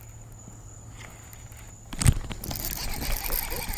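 A faint steady low hum that stops with a sharp knock about halfway through. Splashing water and rustling gear follow close by.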